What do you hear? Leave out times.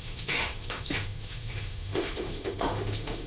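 Beaten eggs frying in hot oil in a wok, sizzling, with knocks and scrapes of a spatula against the wok.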